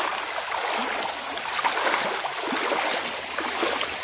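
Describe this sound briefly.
Footsteps wading through a shallow, stony stream.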